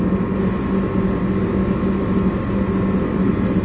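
Steady low hum with a hiss, unchanging throughout, from a running appliance or fan in the room.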